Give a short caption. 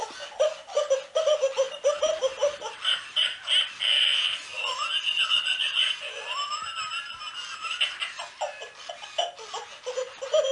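Plush laughing-dog toy playing its recorded belly laugh.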